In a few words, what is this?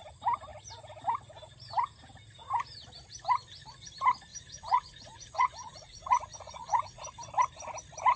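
waterhen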